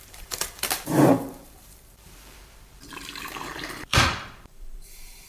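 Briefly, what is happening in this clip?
Kitchen preparation sounds: a dry ingredient and liquids poured into stainless steel pots and a frying pan, with rustling and several sharp clanks and knocks of utensils against the cookware. A few short high beeps are heard between them.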